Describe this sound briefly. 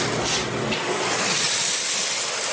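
Water running in a bathroom tub/shower.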